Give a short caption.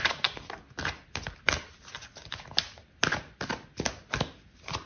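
A deck of oracle cards being shuffled by hand.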